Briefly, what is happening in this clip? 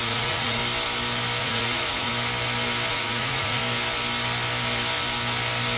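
2010 ICP Tempstar heat pump outdoor unit running through a defrost cycle, a steady machine hum with an even hiss over it and no change or switch-over.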